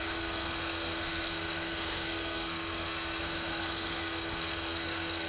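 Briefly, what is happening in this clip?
Steady hiss with a low hum and a steady mid-pitched tone: the background noise of the recording microphone, with nothing else sounding.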